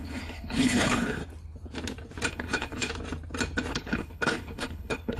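Steel seat slide rails being fitted onto a tractor seat pan, clicking and clinking against it. A scrape about half a second in, then a run of light, irregular metal clicks.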